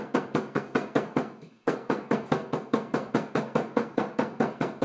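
A mallet rapidly pounding the paracord fall hitch of a whip against a wooden tabletop to even out the strands. The taps are quick and even, about five a second, with a short break about one and a half seconds in.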